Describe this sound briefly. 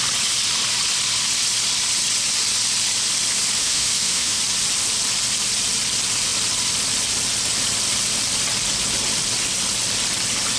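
Whole tilapia deep-frying in a pan of hot oil: a steady, loud sizzle of bubbling oil.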